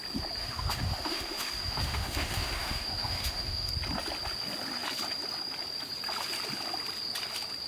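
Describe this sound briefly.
A hooked fish thrashing and splashing at the surface, in two spells of bursts.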